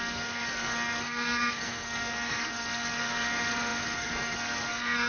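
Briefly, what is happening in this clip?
Bench grinder motor running with a steady hum while a steel hedge shear blade is pressed against the spinning wheel, giving a grinding noise that swells and drops as the blade is worked back and forth in repeated passes.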